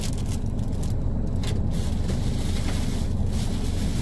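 Plastic food packaging being handled, with a few faint, short crinkles over a steady low background hum.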